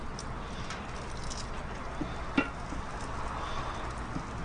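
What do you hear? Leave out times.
Lamb chops sizzling on the hot grate of a Big Green Egg kamado grill with faint scattered ticks, over a steady low rumble.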